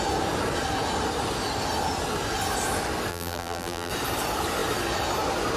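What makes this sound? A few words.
passenger train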